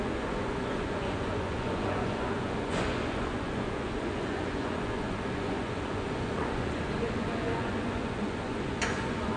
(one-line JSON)
{"title": "Stadt-Mitte, Düsseldorf, Deutschland - Düsseldorf, Stilwerk, second floor", "date": "2012-11-06 17:30:00", "description": "Inside the Stilwerk building on the second floor of the gallery. The sound of people talking and moving and the bell and the motor of the elevators in the open modern architecture.\nThis recording is part of the exhibition project - sonic states\nsoundmap nrw - topographic field recordings, social ambiences and art places", "latitude": "51.22", "longitude": "6.78", "altitude": "47", "timezone": "Europe/Berlin"}